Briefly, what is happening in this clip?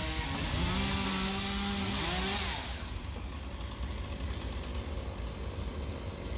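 A chainsaw revving up and down in several separate bursts of cutting, over the steady low running of a truck engine.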